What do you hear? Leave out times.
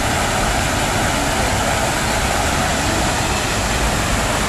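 Fountain jets splashing steadily into the basin, an even rushing of water.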